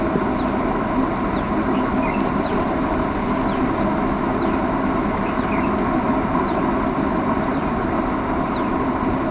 District d'Aurangabad, Maharashtra, Inde - Peaceful Ajanta
Close to the Ajanta 5th century Buddhist caves flows a river.
Maharashtra, India, October 2015